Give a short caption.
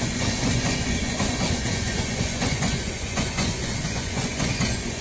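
Rajdhani Express passenger coaches passing at speed.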